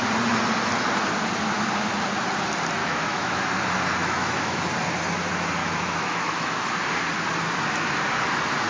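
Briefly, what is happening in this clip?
Road traffic on a boulevard.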